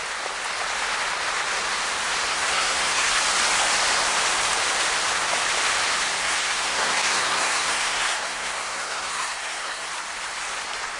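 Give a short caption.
Sea waves washing ashore.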